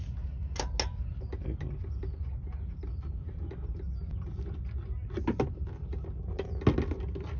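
Engine oil drain plug being worked loose under an SUV: a few sharp metallic clicks and knocks from the ratchet, the plug and the drain pan over a steady low hum.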